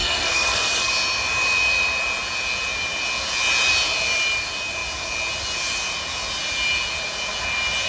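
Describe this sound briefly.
Antonov An-124-100's four Progress D-18T turbofan engines running at taxi power as the freighter taxis: steady jet engine noise with a high, steady whine over it.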